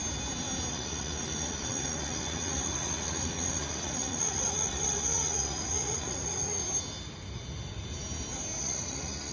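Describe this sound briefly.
Electric RC rock crawler's motor and gear drive whining steadily in several high tones as it creeps up steep rock.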